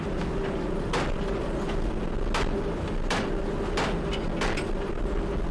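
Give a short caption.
Hanging roller concrete pipe-making machine running.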